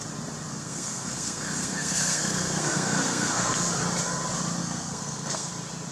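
Steady outdoor background noise: a low hum with a high hiss above it.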